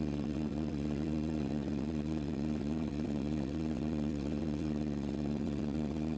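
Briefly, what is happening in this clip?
Two Pro Street drag motorcycles' engines held at steady revs on the starting line.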